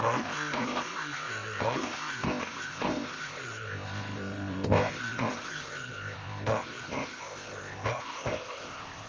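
Yamaha RX100 two-stroke single-cylinder motorcycle engine being revved: about a dozen quick throttle blips over a steady idle, the pitch dropping back after each blip.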